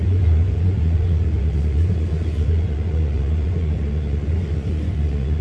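A steady low rumble that holds at an even level, with no speech.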